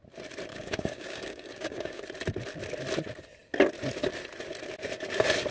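White plastic poly mailer bag being cut and torn open by hand, the plastic crinkling and rustling throughout, with a sudden louder tear a little before three and a half seconds in.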